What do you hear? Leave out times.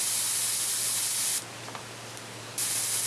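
Gravity-feed airbrush spraying thinned ink.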